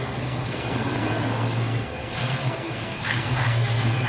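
Shelby GT350H Mustang's V8 running at low revs as the car rolls slowly by, a steady low rumble that grows louder about three seconds in as it passes closest.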